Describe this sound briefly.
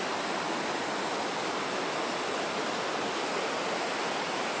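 Fast mountain stream rushing and splashing down small cascades between rocks, a loud, steady, unbroken wash of white water.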